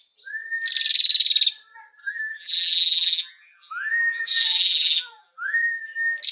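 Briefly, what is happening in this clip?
Female prinia (prenjak) calling with a repeated rapid trill, the "ngetir" call.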